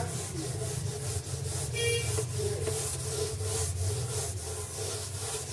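Whiteboard duster rubbing back and forth across a whiteboard in repeated strokes as writing is wiped off, with one brief high squeak about one and a half seconds in.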